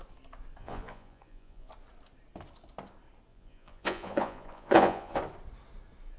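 Refrigerator door opened and a carton set inside, with scattered light knocks and rustles. The door is shut about five seconds in, the loudest knock.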